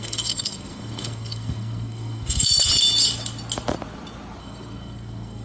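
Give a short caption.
Metal tag and buckle on a serval's collar jingling.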